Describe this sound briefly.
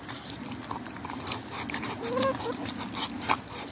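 Muscovy ducks and hens feeding from a plastic tub of wet food, with scattered clicks and taps of bills against the plastic.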